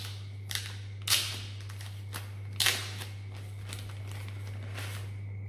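Thin plastic wrapping crinkling and crackling in the hands as it is pulled off a drone remote controller, in a string of sharp rustles, loudest about a second and a half and about two and a half seconds in. A steady low hum runs underneath.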